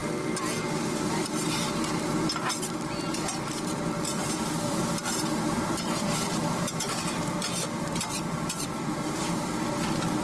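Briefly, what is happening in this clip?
A large batch of pork fried rice being stir-fried in a wok. A metal spatula scrapes and clatters against the wok in quick, continuous clicks over steady sizzling.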